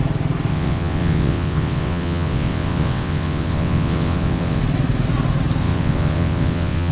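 Outdoor ambience: a steady low rumble under a continuous thin, high-pitched insect whine.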